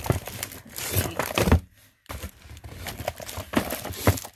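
Small jewelry gift boxes, cardboard and plastic-wrapped, being rummaged through in a big cardboard carton: a run of knocks, clacks and crinkly rustling as they are shifted and pulled out. The noise breaks off briefly about one and a half seconds in, then resumes.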